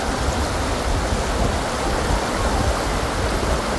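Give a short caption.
Mountain stream flowing over rocks with a fairly strong current: a steady rushing of water.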